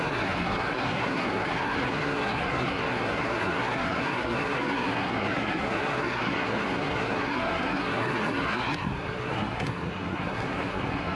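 Steady, loud roar of Niagara Falls and the churning river below, with no distinct events; about nine seconds in the roar drops slightly and sounds thinner.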